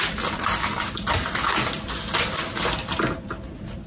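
Tissue paper rustling and crinkling in irregular handfuls as it is handled for packing. It thins out toward the end.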